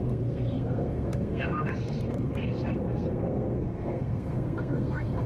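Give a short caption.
Steady running noise of an E353 series limited express train, heard from inside the passenger car as it travels along the line: a constant low rumble of wheels and running gear on the rails.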